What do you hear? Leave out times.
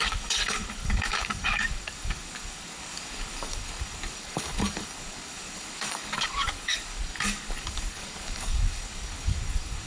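A steel cant hook knocking and clanking against a maple log as the log is levered and rolled over the ground, with footsteps in dry fallen leaves. The sharp knocks come in irregular clusters.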